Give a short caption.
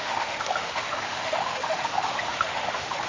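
Flowing water: a soft, steady rush with fine trickling splashes and no deep rumble.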